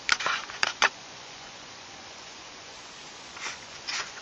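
Short scrapes and knocks, a cluster of three or four in the first second and two more near the end, over a steady hiss: a hunter climbing down a metal ladder tree stand.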